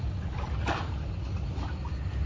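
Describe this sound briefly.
Water trickling and splashing as a fishing net is worked from a small wooden boat, with scattered small knocks over a steady low rumble.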